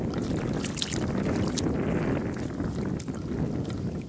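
Wind buffeting the microphone outdoors, a steady low rumble, with a few light crackles about a second in.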